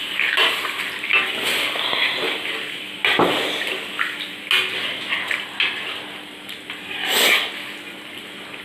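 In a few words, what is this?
spatula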